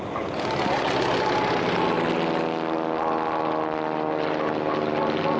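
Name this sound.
aircraft engine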